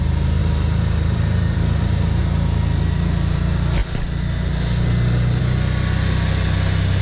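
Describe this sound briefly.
Side-by-side off-road vehicle's engine running steadily as it drives along a rough dirt road.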